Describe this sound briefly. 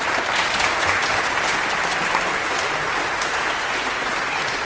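Audience applauding.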